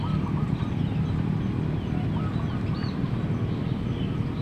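A steady low rumble, with birds chirping over it in short high calls scattered throughout.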